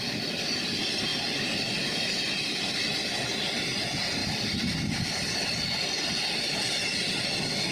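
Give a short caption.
Bagnall No. 2, a small industrial steam locomotive, approaching with a train of coaches; its running and steam grow steadily louder as it nears.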